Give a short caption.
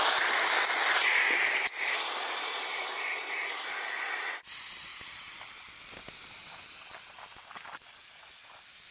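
Steady hiss of a propane-fired ice resurfacer's burner melting the rink surface.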